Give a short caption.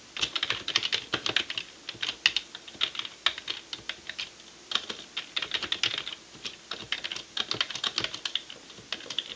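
Computer keyboard typing: runs of rapid keystrokes with short pauses between them, as code is entered into a text editor.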